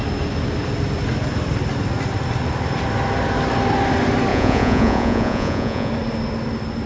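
Steady low rumble of a distant engine, with a hum that swells about three and a half to four and a half seconds in and then eases off.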